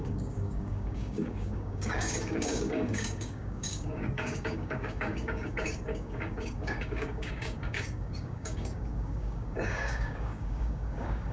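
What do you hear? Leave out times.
Scattered clicks and metallic clinks of hand tools working on a motorcycle's front end.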